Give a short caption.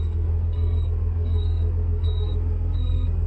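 A 1997 Blue Bird TC2000 school bus's 5.9 Cummins diesel idling.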